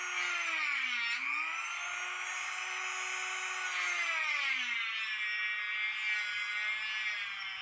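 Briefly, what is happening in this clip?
Dremel rotary tool with a 1-inch cutoff wheel cutting 1/8-inch smoked plexiglass, a steady high-pitched whine.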